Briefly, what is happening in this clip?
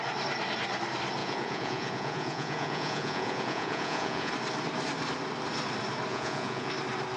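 WDM-series diesel locomotive hauling a passenger train past, engine and wheels on the rails running steadily.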